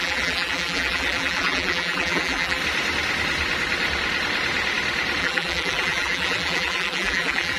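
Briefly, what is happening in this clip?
Homemade band sawmill running steadily, its blade sawing lengthwise through a thick teak board, with a steady high tone over the machine noise.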